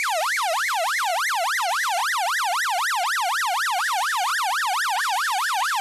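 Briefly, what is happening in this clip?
A 1970s stall warning tone generator from an Avro Shackleton sounding its frequency-modulated warning tone, recorded straight from its output.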